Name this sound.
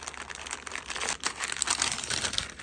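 wrapping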